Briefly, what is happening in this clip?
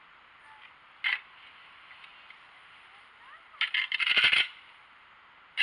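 Garden fork's metal tines scraping and clinking as they dig into and lift dry leaves while a compost pile is turned, the leaves crunching. A few sharp clicks.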